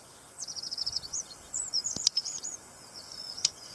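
Small songbirds twittering: quick series of thin, high-pitched chirps over a faint steady hiss, with a sharp click about two seconds in.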